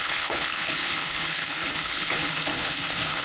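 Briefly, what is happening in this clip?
Shallots, tomato and green chillies sizzling in oil in a steel kadai as they are sautéed and stirred with a wooden spatula. The spatula knocks against the pan a few times.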